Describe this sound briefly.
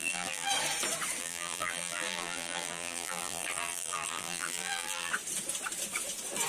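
Pheasants in an aviary clucking and chirping, many short calls scattered throughout, with a few light knocks from a galvanized metal feeder being handled.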